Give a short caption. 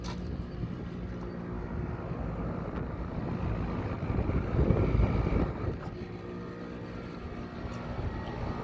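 Rooftop packaged air-conditioning units running, giving a steady hum of compressor and condenser fan.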